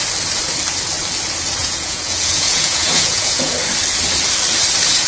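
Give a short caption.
Parboiled julienned carrot and beetroot sizzling as they shallow-fry in oil in a frying pan.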